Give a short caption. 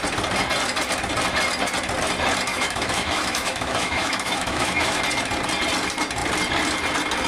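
Automatic chain-making machine running, a fast, steady metallic clatter as its mechanism forms steel wire into chain links.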